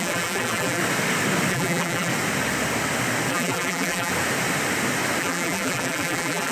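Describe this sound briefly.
River water pouring steadily over a curved dam spillway, an unbroken rushing.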